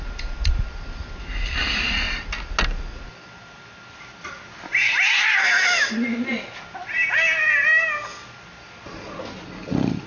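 A cat meowing: one long, loud meow around the middle, then a shorter second call about two seconds later. Before it, a low wind rumble on a microphone with a couple of sharp clicks.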